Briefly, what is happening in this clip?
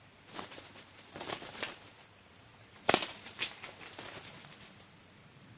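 Red junglefowl roosters fighting: a run of short wing flaps and scuffles.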